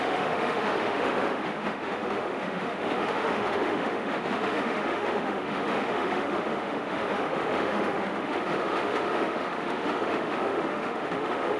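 Steam-hauled passenger train running in alongside a platform: a steady rumble of coaches rolling past, with the wheels clattering over the rail joints.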